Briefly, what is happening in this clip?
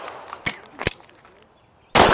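Rapid strings of pistol shots fired in a practical shooting stage, in quick runs of several shots each.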